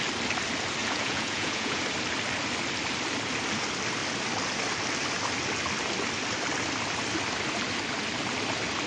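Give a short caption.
Water of a small stream rushing steadily over rocks at a low cascade.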